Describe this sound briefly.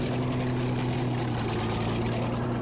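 International crawler dozer's engine working under load while pushing and crushing scrap cars.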